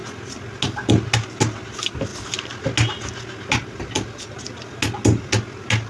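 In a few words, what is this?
pestle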